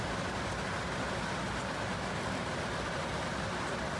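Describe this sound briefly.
Steady rushing cockpit noise of a Dornier 328Jet twin-turbofan regional jet in flight: airflow over the flight deck blended with engine hum, even and unbroken.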